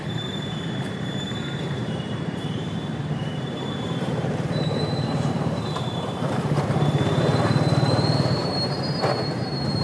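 A thin, high insect whine, stepping slightly up and down in pitch, over a steady outdoor noise background, with one sharp click near the end.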